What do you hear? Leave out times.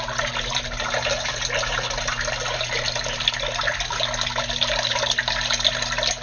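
Water running into an American Home top-load washer through its repaired inlet valve, a steady hiss with a low hum underneath.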